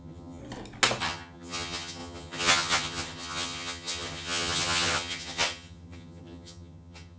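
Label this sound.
plastic bag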